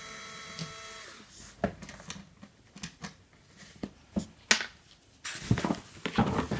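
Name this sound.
cordless screwdriver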